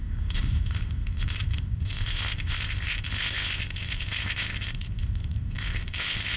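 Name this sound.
plastic wrapper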